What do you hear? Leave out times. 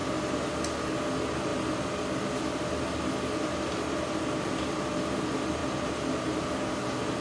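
Steady hum of a fan or blower motor running.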